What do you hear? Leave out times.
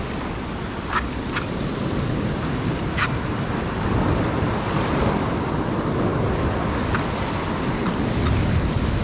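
Ocean surf breaking and washing over the rocks at a reef's edge.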